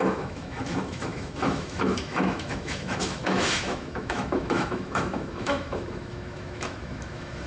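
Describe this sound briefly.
Irregular clicks and knocks of a screwdriver and plastic fasteners being worked along the top of a car's radiator support, refitting the upper bumper screws and clips.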